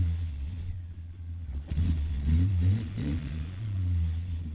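1999 Mini Cooper's fuel-injected 1.3-litre A-series four-cylinder engine, with a stainless sports exhaust, revved in several short throttle blips from about two seconds in, each time dropping back toward idle rather than hanging at high revs: the sticking-throttle fault is not showing.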